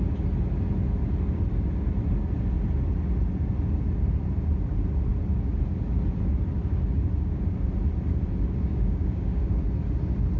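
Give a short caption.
Airbus A320 cabin noise on final approach: a steady low rumble of the jet engines and airflow, heard inside the cabin beside the wing.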